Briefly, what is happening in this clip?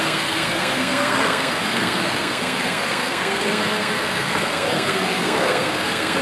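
Steady background hubbub of a crowded indoor hall, with indistinct voices of many people talking at once.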